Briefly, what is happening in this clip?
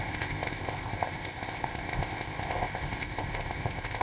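Dirt bike engine running at low trail speed, with scattered sharp knocks and clatter from the bike over rough ground.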